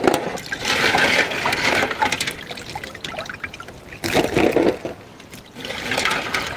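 Water splashing and dripping in three bursts as freshly rinsed crabs are lifted and set down on a metal tray, with a few sharp clicks of shell.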